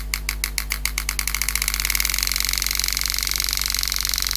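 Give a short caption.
Super EZ graver handpiece driving a 98° carbide graver into 304 stainless steel.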